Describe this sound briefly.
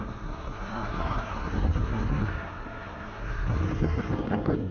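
Strong wind buffeting the microphone in uneven gusts, over a steady rush of water pouring down the dam's spillway.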